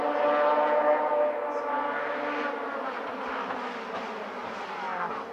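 A hillclimb race car's engine revving high and fading as the car climbs away up the course.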